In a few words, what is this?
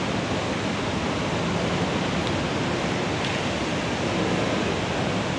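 ambient noise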